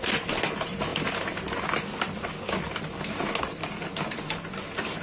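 Clear plastic bag crinkling and rustling in the hands, a quick irregular run of small crackles as it is handled and opened. A dull thump right at the end.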